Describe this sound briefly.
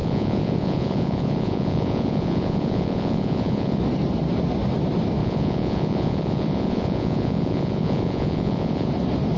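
Steady cabin noise of a Boeing 737 jet airliner in flight: the jet engines and the rush of air along the fuselage heard from inside the cabin, a constant low drone.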